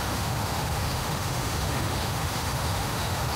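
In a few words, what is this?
bird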